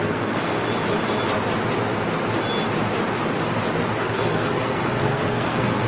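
Steady background hiss, with a dry-erase marker drawing on a whiteboard giving two faint, brief high squeaks about a half and two and a half seconds in.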